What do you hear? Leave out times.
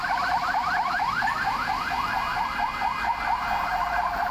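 Traffic noise with engines running in heavy rain.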